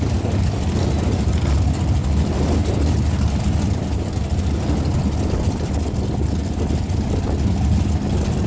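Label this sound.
car engine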